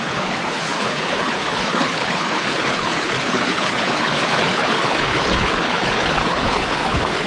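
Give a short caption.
A shallow creek running over rocks, a steady rush of water that grows louder as the camera nears a small cascade under a bridge.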